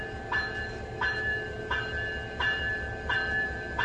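Diesel locomotive rolling very slowly, its engine running with a low hum. A short, high squeal repeats about every two-thirds of a second as it moves.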